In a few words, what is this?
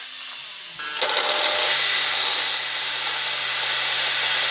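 power tool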